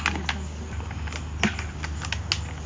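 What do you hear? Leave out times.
Scattered small plastic clicks and taps as thin plastic cups and a plastic squeeze bottle are handled, over a steady low hum.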